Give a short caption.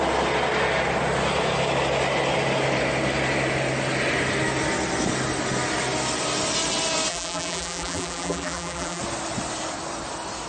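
Dragonfly KK13 quadcopter's brushless motors and propellers whining from a distance, the pitch wavering as it manoeuvres.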